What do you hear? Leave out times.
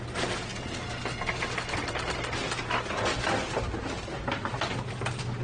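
Irregular clicks and knocks of a hotel room door with a key-card lock being opened and walked through, over a steady low hum.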